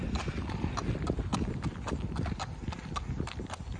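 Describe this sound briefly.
Hoofbeats of a Thoroughbred mare walking on asphalt.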